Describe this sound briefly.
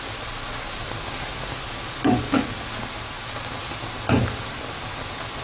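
Metal spoon knocking against the side of an aluminium pot while stirring ramyeon noodles in boiling milk, over the steady bubbling hiss of the boil. The knocks come at irregular intervals.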